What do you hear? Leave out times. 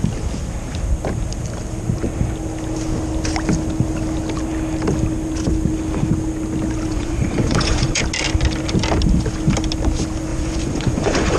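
Water lapping against a fishing kayak's hull with wind on the microphone, under a faint steady hum. Scattered knocks and clicks come from fishing gear being handled.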